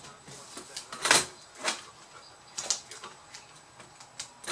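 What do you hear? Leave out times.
Plastic clicks and knocks from an ASUS R556L laptop's keyboard deck and case being handled and fitted back onto the chassis.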